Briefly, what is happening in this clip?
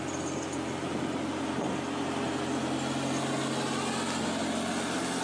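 John Deere 948L skidder's diesel engine running.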